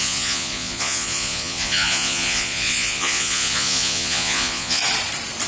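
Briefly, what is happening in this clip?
Grout float scraping and swishing wet cement grout over ceramic floor tiles in repeated back-and-forth strokes.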